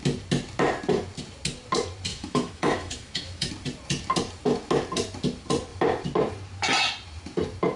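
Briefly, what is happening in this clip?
Wooden pestle pounding fresh hot peppers in a wooden mortar.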